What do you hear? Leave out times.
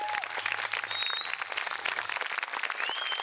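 Audience and dancers applauding, dense steady clapping, with a few long high tones over it.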